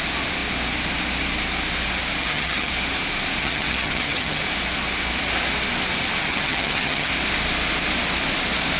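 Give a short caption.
Heavy tropical-storm rain falling steadily, an even dense hiss, over a low unsteady rumble of wind.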